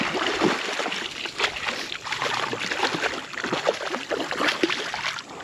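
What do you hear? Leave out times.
Hooked trout thrashing and splashing at the surface of a creek while it is reeled toward the net.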